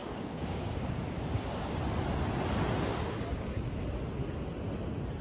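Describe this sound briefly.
Sea surf breaking and washing up over the sand in the shallows, with wind buffeting the microphone.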